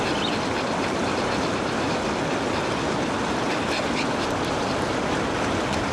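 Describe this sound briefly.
Steady rush of a flowing river.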